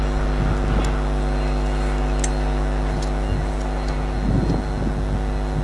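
VL80S electric locomotive humming steadily, with a few sharp clicks and some louder, uneven low rumbling near the end.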